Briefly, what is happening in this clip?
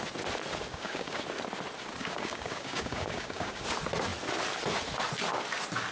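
Footsteps of a person walking over snow-covered brick paving and into a brick watchtower.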